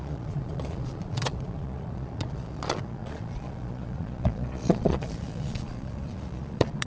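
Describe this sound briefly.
Steady low rumble of distant road traffic.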